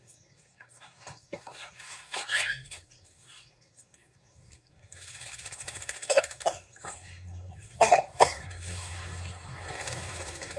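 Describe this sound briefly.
Caged white-vented myna (jalak kebo) making harsh, rasping calls.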